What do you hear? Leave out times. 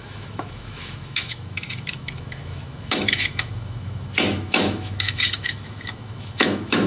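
Hammer tapping a screwdriver against the slotted spanner nut of a forklift's front wheel hub, turning the nut to back off the wheel bearing preload and give a little end play.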